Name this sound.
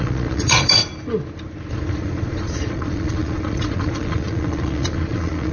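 fork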